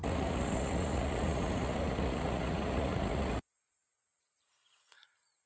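A vehicle engine runs with a loud, even rushing rumble that cuts off abruptly about three and a half seconds in. After it, a quiet steady high hiss remains, with a few faint chirps and ticks.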